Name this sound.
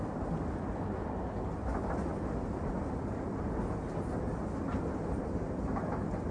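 train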